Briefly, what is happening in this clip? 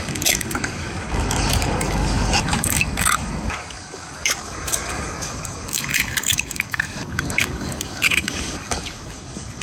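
Eggs being cracked one after another into a glass bowl: a run of sharp, crisp cracks of eggshell, some close together.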